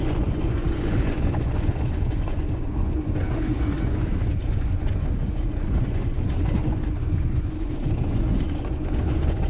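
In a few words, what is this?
mountain bike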